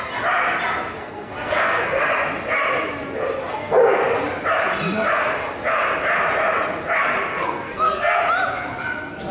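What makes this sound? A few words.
dog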